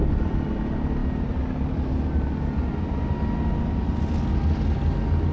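Main battle tanks driving in a charge across the range, their engines and tracks a steady low rumble.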